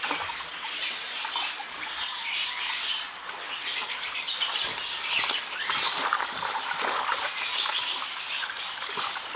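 Water splashing and catfish thrashing as a seine net is hauled through a shallow tank and the catch is tipped into a plastic tub: a busy run of irregular slaps and splashes.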